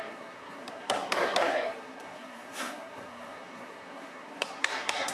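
Wooden mallet striking a wood chisel, cleaning out a cut joint in a timber-frame post. The two loudest knocks come at the start and about a second in, each with a short noisy tail. Fainter knocks follow later.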